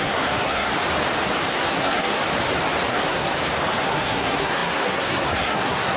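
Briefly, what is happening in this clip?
Water pouring from inlet pipes into concrete trout raceways, a steady splashing rush that runs on without change.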